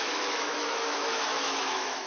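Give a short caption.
A field of Pure Stock dirt-track race cars running at speed, several engines at once.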